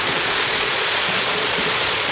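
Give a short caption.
HO-scale Roco ÖBB 1044 model locomotive running around the layout: its small electric motor and gearing run steadily, with the wheels rolling on the track.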